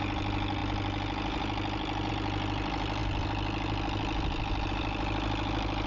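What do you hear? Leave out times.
Fiat tractor's diesel engine running steadily as the tractor drives across the field.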